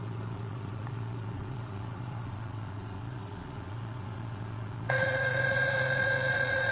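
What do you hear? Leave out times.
Sony clock radio's speaker hissing with untuned static, steady whistling tones laid over the noise.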